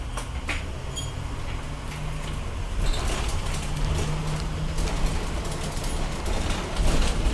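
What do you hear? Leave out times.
Cabin of a moving paratransit minibus: a steady low road-and-engine rumble under constant rattling, knocking and creaking from the bus body as it rolls over the street.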